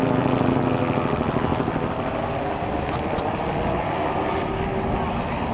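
Helicopter flying low overhead, its main rotor and engine running steadily and slowly growing a little quieter as it banks away.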